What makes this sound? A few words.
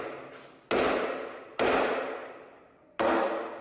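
sledgehammer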